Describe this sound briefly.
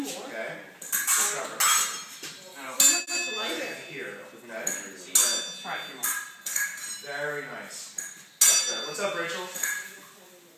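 Steel épée blades clashing and scraping against each other, in a string of sharp metallic clinks with a brief high ring, irregularly spaced.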